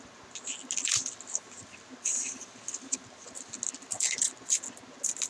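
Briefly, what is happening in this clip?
Shiny gift wrapping crinkling and tearing in short, irregular crackles as a child's fingers pick it open, with a few sharper rips.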